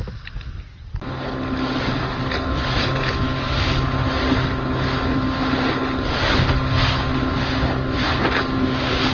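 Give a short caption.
Outboard motor of an inflatable boat running at a steady speed, with water rushing along the hull and wind on the microphone.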